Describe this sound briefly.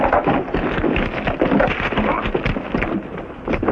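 Men's voices shouting over a loud rushing noise, with scattered knocks and bangs throughout.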